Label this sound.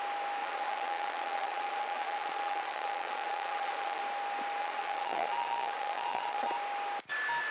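radio static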